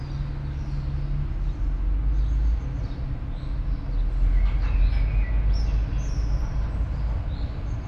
all the mornings of the ... - jun 4 2013 tuesday 06:59